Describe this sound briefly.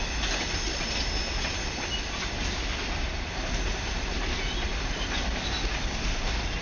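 Freight cars of a passing train rolling by close up: a steady, loud rumble of steel wheels on rail, with occasional clicks at the rail joints and faint wheel squeal now and then.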